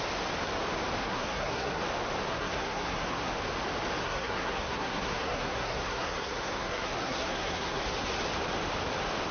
Gushan, Kaohsiung - The sound of the waves
鼓山區 (Gushan), 高雄市 (Kaohsiung City), 中華民國